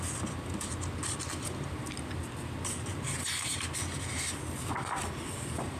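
A page of a hardcover picture book being turned by hand: faint paper rustling and soft handling clicks, with a brief rustle about halfway through and a couple of soft knocks a second or so later.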